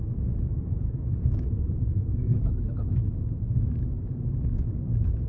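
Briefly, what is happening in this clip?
Steady low road and engine rumble inside the cabin of a moving Nissan car, with a few faint clicks.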